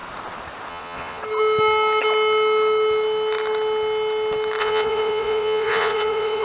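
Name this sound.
metal detector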